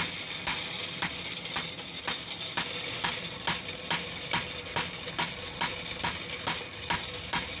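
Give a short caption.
Hand hammer striking a steel blade on an iron block anvil.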